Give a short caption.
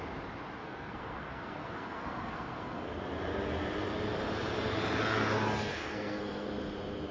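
Trams passing on a city street.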